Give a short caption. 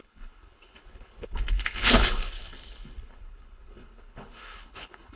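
Apartment front door being unlatched and swung open.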